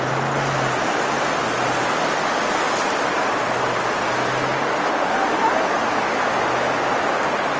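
Steady rushing of the River Dee over its rapids, with a low engine hum of passing traffic coming and going.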